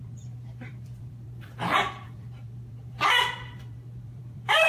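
Puppy barking in play: three short barks about a second and a half apart, from a puppy crouched in a play bow.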